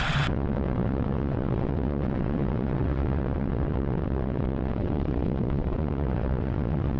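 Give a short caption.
Loud, steady rush of freefall wind buffeting a skydiver's helmet-mounted camera microphone.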